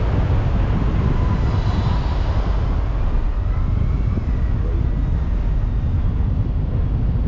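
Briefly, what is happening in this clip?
Wind rumbling on the microphone over a steady rush of outdoor road noise.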